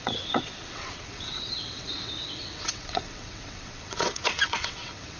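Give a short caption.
Kitchen knife chopping fresh herbs on a wooden cutting board: a few sharp knocks in small groups.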